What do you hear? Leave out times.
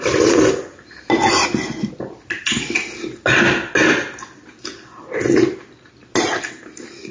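Close-up eating sounds: a person chewing rice and vegetables in irregular bursts, with clicks of a metal spoon against a plate.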